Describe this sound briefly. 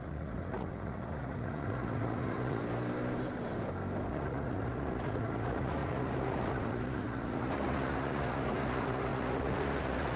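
Suzuki motorcycle's engine running on the road.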